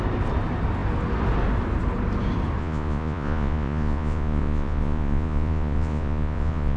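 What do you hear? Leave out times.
City street ambience.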